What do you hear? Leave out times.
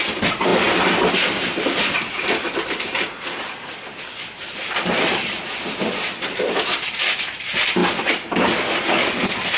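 A person moving about a room and taking off and putting down a shoulder bag and backpack: rustling of fabric and straps with scattered knocks and thumps.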